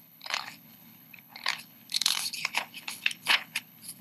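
Paper pages of a picture book being handled and turned: a series of short rustles and crinkles, the loudest cluster near the end.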